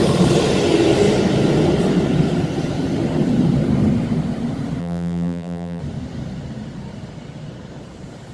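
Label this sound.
train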